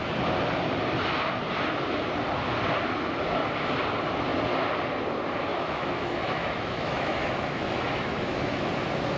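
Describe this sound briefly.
Airbus A330-243 airliner landing, its Rolls-Royce Trent 700 turbofans giving a steady rushing jet noise through touchdown and the rollout.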